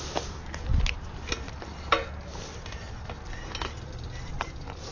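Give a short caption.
Bicycle being ridden with its chain set with no slack, giving scattered irregular clicks and rasping from the drivetrain.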